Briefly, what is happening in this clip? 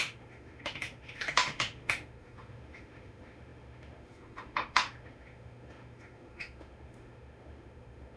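Cat crunching dry dog kibble at the tray of a gumball-machine-style food dispenser.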